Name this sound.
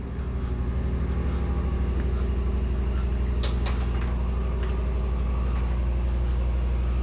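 truck engine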